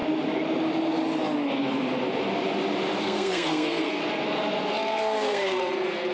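Engines of several 1970s and 80s racing touring cars passing at speed, their notes rising and falling, with the loudest passes about three and a half and five seconds in.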